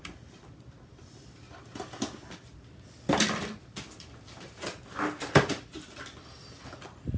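A cardboard craft-kit box being handled on a paper-covered table: scattered taps, scrapes and rustles. A louder knock and scrape comes a little before halfway, more come around three quarters through, and there is a low thump near the end.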